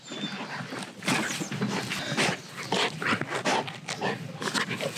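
A pet dog vocalizing in a quick series of short sounds, one after another.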